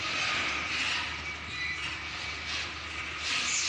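Diesel engine of a container truck running at low revs as the rig slowly backs its trailer, with a steady low hum and a hiss that swells near the end.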